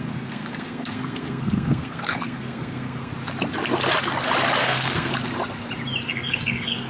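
Water splashing: a loud splash at the surface a little after halfway through, then the sloshing of a dog wading and starting to swim. A steady low hum runs underneath.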